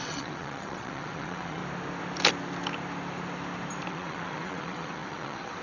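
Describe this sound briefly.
Steady low hum of distant traffic.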